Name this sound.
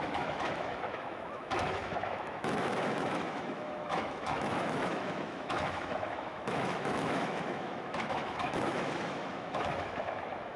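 fireworks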